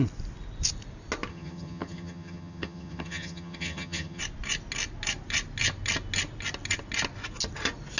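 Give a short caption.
A needle picking and tapping along the pressed outline of a brittle baking-soda sugar candy (dalgona) to break out the shape.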